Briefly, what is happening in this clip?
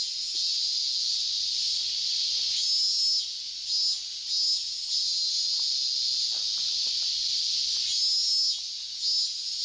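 A loud, steady chorus of insects buzzing high-pitched.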